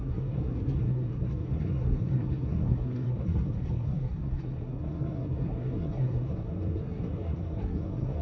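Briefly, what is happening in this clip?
Dodge Challenger's engine and tyre noise heard from inside the cabin while it creeps along at low speed, a steady low hum.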